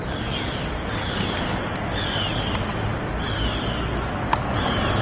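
Gulls calling: a short, falling call repeated about once a second, five times, over a steady low background hum. A single sharp click comes near the end.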